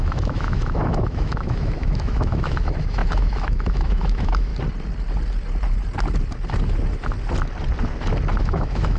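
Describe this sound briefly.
Mountain bike ridden hard over rough trail, with wind buffeting the camera microphone in a constant rumble and the bike rattling and knocking over the bumps.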